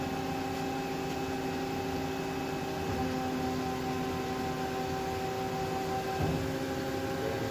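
Hyd-Mech H14A automatic horizontal bandsaw running, a steady mechanical hum made of several held tones over a low rumble. About six seconds in there is a brief low bump and one of the higher tones drops out.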